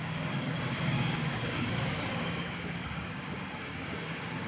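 Steady engine rumble in the background, a little louder from about a half to one and a half seconds in.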